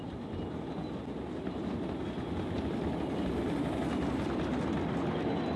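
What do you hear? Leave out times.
Ride-on model train, a small steam-outline locomotive pulling two loaded flatcars, rolling by on its track: a steady rumble and clatter of wheels on rail that grows louder as it passes close.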